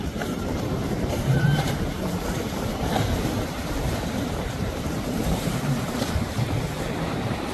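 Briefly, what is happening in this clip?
Outboard motors on center-console boats running at speed through choppy waves, with water spray and a steady rushing noise throughout.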